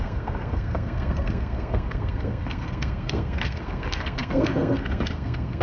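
PeruRail Andean Explorer train running along the track: a steady low rumble with frequent short clicks and rattles.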